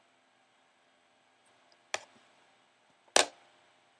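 Two sharp clicks or knocks about a second and a quarter apart, the second louder, as the small eyeshadow palette is handled between swatches.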